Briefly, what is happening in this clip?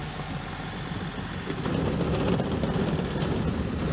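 Engine of a Truxor amphibious reed cutter running under load as the machine drives off the bank into the canal and on through the water. Its tracks churn the water.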